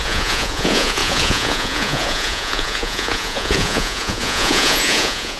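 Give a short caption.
Gravel bike's 43 mm Panaracer GravelKing tyres crunching and rattling over a rough, stony trail, with sharp knocks as the bike jolts over stones.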